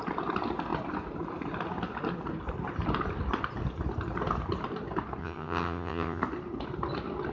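Fireworks display going off, a continuous rapid crackle of many small bangs and pops.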